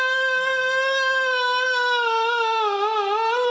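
Unaccompanied man's voice holding one long, high sung note of a nazm (devotional poem), steady at first and wavering in pitch in the second half.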